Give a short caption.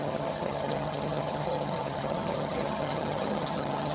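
A steady engine hum at a constant pitch.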